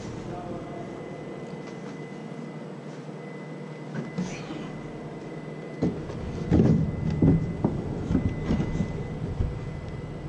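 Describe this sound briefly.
Hammer driving nails into wooden formwork boards.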